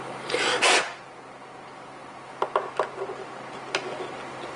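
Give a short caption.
Scattered light clicks and knocks of small plastic parts being handled on a workbench.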